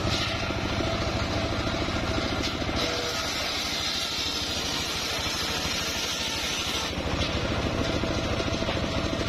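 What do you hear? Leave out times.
Homemade engine-driven circular saw bench ripping mahogany planks. The engine runs steadily under the large spinning blade, and the cutting noise changes several times as planks are fed through and drawn back.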